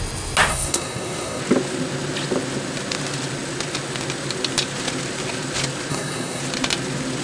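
Scattered sharp metal clicks and taps from a small screwdriver and tiny screws on the aluminium bottom cover of a MacBook Pro as the cover is screwed back on, the loudest pair about half a second in. A faint steady hum runs underneath.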